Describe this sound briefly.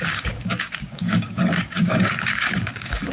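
Packaging being handled by hand: crinkle-paper shred and wrappings rustling, with many light clicks and taps as items are lifted out of a cardboard box.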